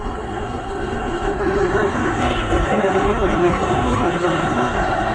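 CrossRC XT4 RC crawler truck driving past on dirt: its stock 540 brushed motor and geartrain whine steadily over the rustle of the tyres. The sound grows louder as the truck comes close, then drops abruptly just before the end.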